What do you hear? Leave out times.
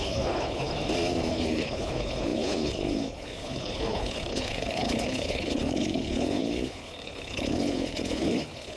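Dirt bike engine revving hard, rising in pitch again and again as it accelerates and pulls through the gears.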